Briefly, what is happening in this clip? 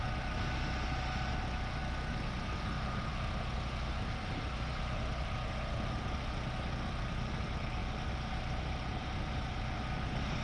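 Portable generator's small engine running steadily just after starting.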